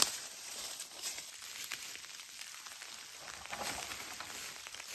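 Footsteps crunching and rustling through deep dry fallen leaves while a dead branch is carried and handled. There is a sharp crack just at the start.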